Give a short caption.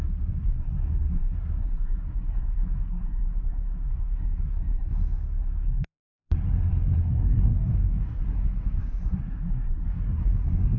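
Car engine and road rumble heard from inside the cabin while driving at speed, the engine note rising and falling a few times.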